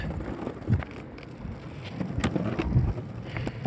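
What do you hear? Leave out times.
Skateboard wheels rolling over brick paving and concrete.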